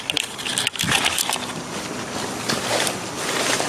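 A quick run of sharp clicks and knocks in the first second and a half, then soft shuffling: a small group of people moving in together.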